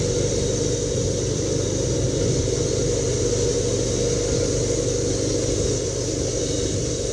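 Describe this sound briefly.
Homemade band sawmill running, its blade sawing through a spruce beam with a steady mechanical whir from the spinning band wheels.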